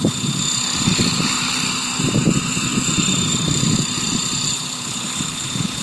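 Wind buffeting the microphone, with two sharper bumps, over a faint steady high whine from a small quadcopter drone flying low across the field.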